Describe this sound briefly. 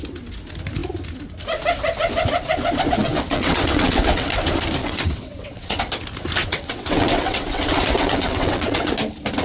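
A flock of domestic pigeons cooing, many at once.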